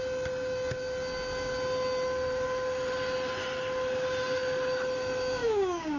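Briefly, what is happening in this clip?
Euroclean vacuum cleaner's suction motor running with a steady high whine.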